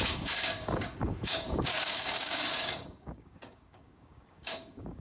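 Hand tools working a bolt on a pickup's bumper mount: a few sharp metallic clicks, then about a second of rapid socket-ratchet clicking, which stops about three seconds in. A single click comes near the end.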